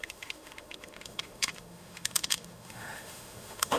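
Irregular sharp clicks and small rattles of hands working the parts of a cheap plastic pistol and handling 9mm cartridges, the loudest clicks just before the end.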